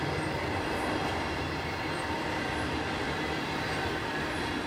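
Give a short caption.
Norfolk Southern tank cars of a crude oil train rolling past at a steady speed. The steel wheels on the rail make a continuous loud rumble and rattle, with steady high ringing tones over it.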